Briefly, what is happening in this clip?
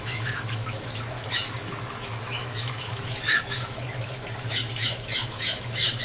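Tap water running steadily into a bathtub, with short high squawks from pet conures being bathed.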